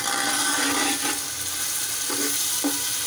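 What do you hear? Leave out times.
Tomatoes, onion and spices frying in oil in a metal pot, with a steady sizzle as a spoon stirs them and scrapes and knocks against the pot a few times. The tomatoes are being cooked down over low heat into a paste.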